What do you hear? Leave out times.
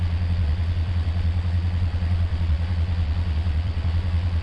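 Polaris General XP4 1000's ProStar twin-cylinder engine idling while parked, a steady low hum.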